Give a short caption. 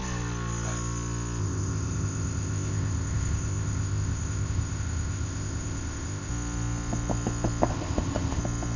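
Small electric airbrush compressor running with a steady drone while water is blasted through the airbrush into its cleaning pot.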